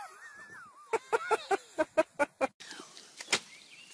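A person's high voice calling out with gliding pitch, then laughing in a quick run of short bursts. A few scattered clicks and knocks follow.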